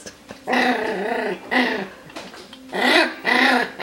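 A Coton de Tulear puppy vocalizing at the pen wall, about four drawn-out calls that rise and fall in pitch, the first the longest: the calls of a puppy wanting out of its playpen.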